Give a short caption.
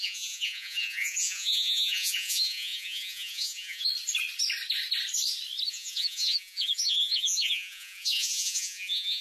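Several songbirds singing at once.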